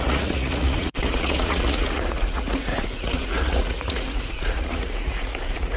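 2016 Specialized Stumpjumper S-Works full-suspension mountain bike rolling fast down rocky singletrack: tyres crunching and ticking over sharp rock and the bike rattling, over a steady low rumble of wind on the action camera's microphone. The sound cuts out for an instant about a second in.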